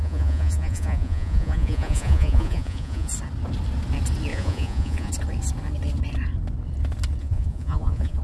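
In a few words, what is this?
car interior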